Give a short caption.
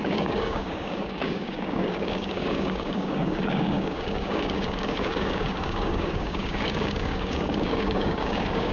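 Orbea Laufey hardtail mountain bike riding fast down a dry dirt singletrack. Tyres rumble over the ground and wind rushes steadily past the handlebar-mounted camera, with the bike rattling and knocking loudly over bumps several times.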